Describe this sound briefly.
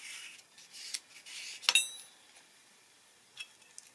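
Small metal parts of a machinist's level clicking and tapping as the steel vial tube is handled and packed with acid-free paper to raise the vial, with soft paper rustles.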